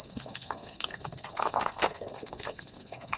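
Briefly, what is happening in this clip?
Steady high-pitched chirring of night insects, with small crackling and rustling sounds as ripe jackfruit bulbs are torn by hand from the stringy core of the fruit.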